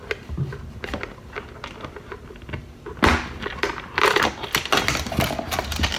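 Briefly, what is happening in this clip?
Handling of a hard plastic toy container and its small parts: a run of light clicks, taps and crinkles.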